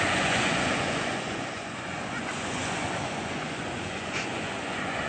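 Small surf breaking and washing up a sandy beach, swelling early on and then settling to a steady wash, with wind rumbling on the microphone.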